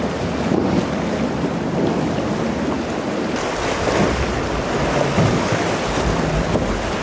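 Waves washing and wind buffeting the microphone, with a boat's engines running underneath as a low steady hum.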